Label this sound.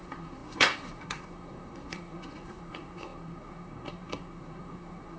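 light tube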